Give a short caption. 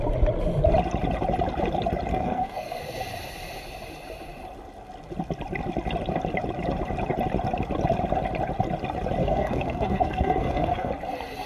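Scuba diver breathing through a regulator underwater.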